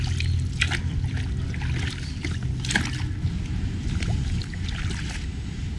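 Marina dockside ambience: water against the hulls and dock, scattered light clicks, and a low steady hum that eases off about three seconds in.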